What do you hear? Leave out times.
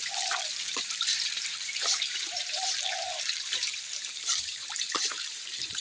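Densely stocked catfish thrashing at a pond's surface, making a continuous patter of small splashes and drips.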